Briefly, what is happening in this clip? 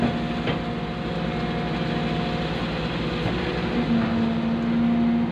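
Excavator's diesel engine and hydraulics running under load, heard from inside the cab. A higher hum comes and goes in stretches as the boom and bucket are worked, with a few light knocks.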